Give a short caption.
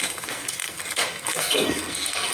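Light plastic clicks and glove crinkling as a fuel injector's wiring connector is pressed at its release tab and worked loose by hand.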